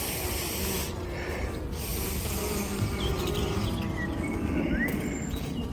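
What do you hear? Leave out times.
Honeybees humming steadily on a comb frame lifted out of the hive.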